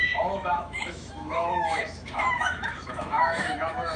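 A child laughing and squealing in short, high vocal bursts.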